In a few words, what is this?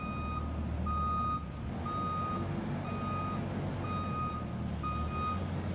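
reversing alarm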